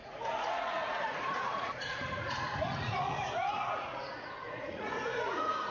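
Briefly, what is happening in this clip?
Live basketball game sound in an echoing school gym: many voices from the crowd and bench shouting over a basketball bouncing on the hardwood floor.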